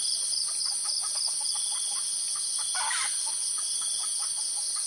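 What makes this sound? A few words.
junglefowl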